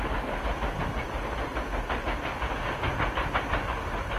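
A long string of freight hopper wagons rolling past, the wheels clicking rapidly over the rail joints over a steady low rumble and hiss.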